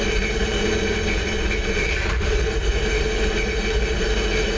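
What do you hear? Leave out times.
A Sea-Doo personal watercraft engine is started out of the water.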